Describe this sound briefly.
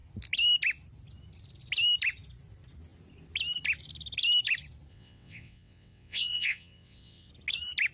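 Caged male tailorbird (prenjak) singing loud, ringing calls.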